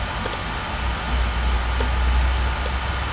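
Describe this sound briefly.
Steady hiss and low hum of a computer recording setup, with a few faint, sharp computer mouse clicks scattered through as objects are selected in software.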